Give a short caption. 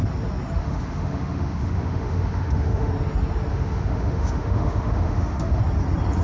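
Outdoor ambience.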